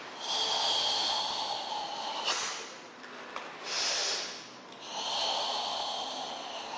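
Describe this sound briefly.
A karateka's deep, forceful breathing during the Tensho kata.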